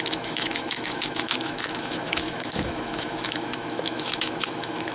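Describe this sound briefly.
Trading-card booster pack wrapper being torn open by hand.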